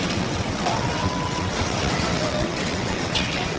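Bumper cars running on the rink floor: a steady rolling rumble, with two sharp knocks, one right at the start and one near the end.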